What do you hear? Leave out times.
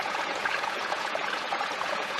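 Small spring creek flowing steadily over rocks, trickling and splashing down a shallow cascade.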